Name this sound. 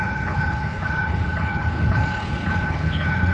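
crossing bell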